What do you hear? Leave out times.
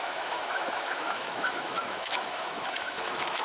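Small clicks and rustles of wires and plastic parts being fitted into the plastic housing of a Mosquito Magnet Patriot Plus.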